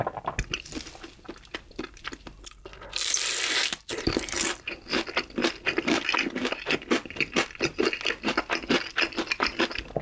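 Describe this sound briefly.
Close-miked crunching and chewing of a crispy, honey-glazed fried chicken drumstick.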